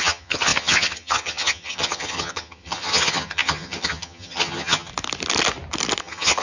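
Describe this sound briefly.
Plastic snack packaging crinkling and rustling in irregular bursts as hands open a printed plastic bag and handle the clear cellophane wrappers of individual candied-fruit sticks inside.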